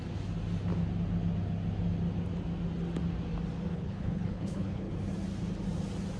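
Steady low machine hum with fan noise from a fiber laser welding machine's cabinet running, with a couple of faint clicks.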